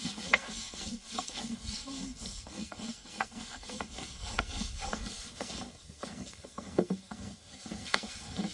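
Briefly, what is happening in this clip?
Long thin wooden rolling pins rolling dough out thin on round wooden boards: irregular rubbing and light clacking of wood on wood.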